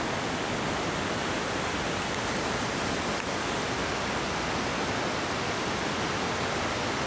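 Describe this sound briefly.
Mountain waterfall cascading over rocks, a steady loud rush of water.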